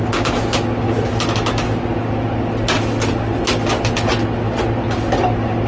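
Light, irregular clicks, taps and rustles of a foam and plastic RC model airplane being handled as its fuselage is fitted down onto the wing, over a faint steady low hum.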